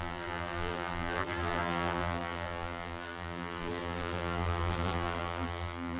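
Small sea waves breaking and washing up a sandy shore, the surf swelling and fading every couple of seconds, with wind buffeting the microphone. A light knock about a second in.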